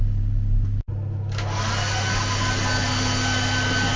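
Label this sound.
hair dryer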